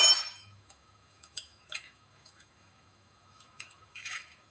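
A sharp metallic clack of a steel spoon with a brief ring at the start, as a hen's egg is cracked. It is followed by a few faint clicks and, about four seconds in, a short soft rustle as the shell is pulled open and the egg drops into a bowl of flour.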